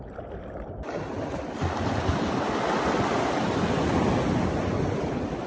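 Sea surf washing and splashing over a low rocky shelf at the water's edge, rising from a muffled wash to a loud steady rush about half a second in.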